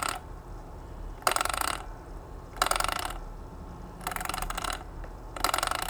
Sound effects > Objects / House appliances
TOONTwang-Blue Snowball Microphone, MCU Springy Nicholas Judy TDC
Blue-brand, Blue-Snowball, spring, springy, twang